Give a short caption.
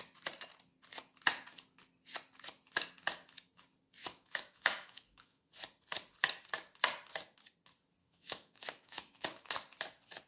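A tarot deck being shuffled by hand.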